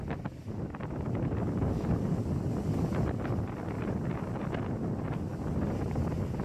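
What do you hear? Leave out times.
Wind buffeting the microphone aboard a ski boat underway, over the boat's engine and the rush of its wake.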